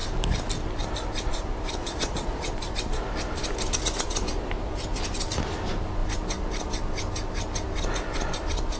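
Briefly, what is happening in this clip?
Grooming shears snipping a Bichon Frise's head coat: runs of quick, crisp snips with short pauses between them.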